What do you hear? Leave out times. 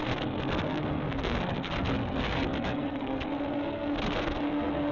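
Motors of a 7-inch FPV quadcopter (2508-size 1750kv brushless motors on 7-inch two-blade props) whining in flight, the pitch sinking and climbing as the throttle changes.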